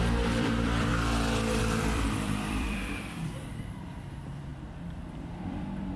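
A motor vehicle's engine passing close by, loudest about a second in and fading away over the next two seconds.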